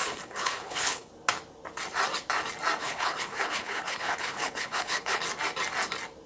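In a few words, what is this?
spoon stirring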